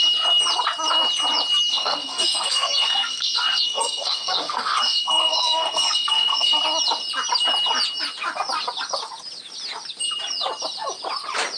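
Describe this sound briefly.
A flock of chickens clucking as they feed, over a constant rapid high chirping.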